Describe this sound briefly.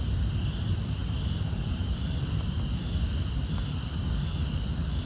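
Chorus of night insects such as crickets: a steady, high, evenly pulsing trill, over a low steady rumble.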